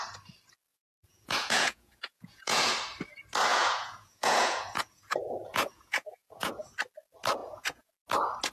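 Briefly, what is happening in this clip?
Hand claps: a few scattered claps.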